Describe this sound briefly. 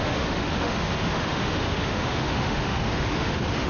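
Steady, even rushing of the Kuang Si waterfall's cascades: a continuous hiss of falling water with no breaks.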